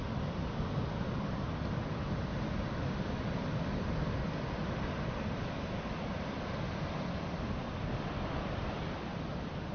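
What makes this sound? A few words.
ocean waves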